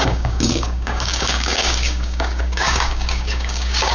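Plastic wrap crinkling and tearing as a sealed trading-card box is opened by hand, an irregular run of crackles with a few sharper rips in the middle.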